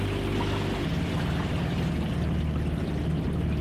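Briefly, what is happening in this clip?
A small fishing boat's motor running steadily.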